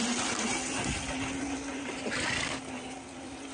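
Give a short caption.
Child's electric mini motorbike riding along, its motor giving a steady whine.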